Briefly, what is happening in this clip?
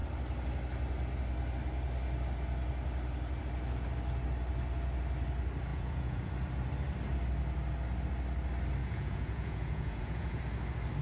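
Kubota DC105X combine harvester's diesel engine running steadily as the tracked machine drives onto a boat.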